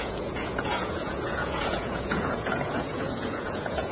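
Chicken and diced vegetables frying with a steady hiss in an aluminium pan over a lit gas burner. A metal ladle scrapes and clinks against the pan a few times.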